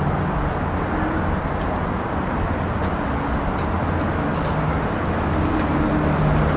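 Steady outdoor background rumble and hiss with a low hum, and a faint thin high tone held above it.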